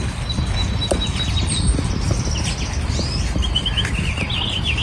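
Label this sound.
songbird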